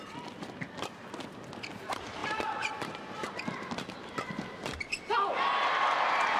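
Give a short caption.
Badminton rally: the shuttlecock is struck back and forth with sharp racket hits.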